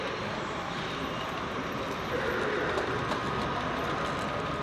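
Steady background din of a busy hall with a model train running along the layout; a thin steady whine comes in about three and a half seconds in.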